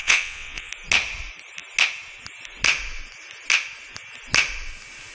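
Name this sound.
clicks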